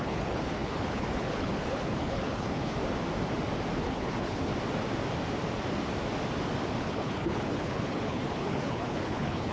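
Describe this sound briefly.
Water pouring steadily over a river weir and onto the rocks below: an even, unbroken rush of falling water.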